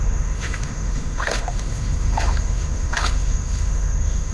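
Water splashing and sloshing in short bursts about once a second as netted fish are handled. Under it runs a steady low rumble and a thin, high, steady tone.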